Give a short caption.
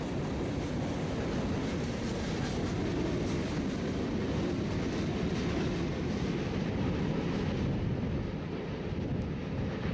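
Freight train cars rolling past close by: the steady noise of steel wheels on the rails as tank cars and covered hoppers go by.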